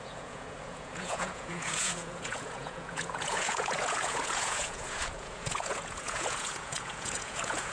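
Shallow water splashing and dripping as a small hand net is lifted out, loudest a little past the middle, among scattered sharp clicks.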